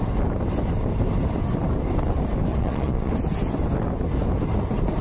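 Moving train heard from an open coach doorway: a loud, steady rush of wind buffeting the microphone over the low rumble of the train running on the track.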